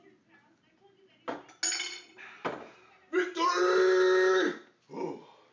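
Glass clinks and knocks, then a man's long, loud yell held on one pitch for about a second and a half.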